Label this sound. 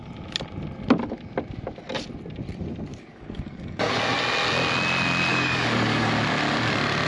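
power tool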